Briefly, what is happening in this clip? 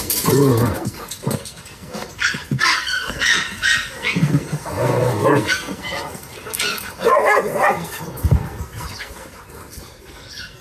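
Dogs barking on and off.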